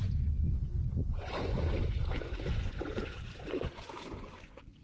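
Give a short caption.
Wind rumbling on the microphone, with water splashing and sloshing beside a fishing kayak where a hooked fish is thrashing at the surface.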